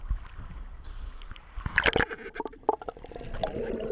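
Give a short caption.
Choppy sea water sloshing and gurgling against a camera held at the waterline, the camera dipping in and out of the water. Irregular splashes throughout.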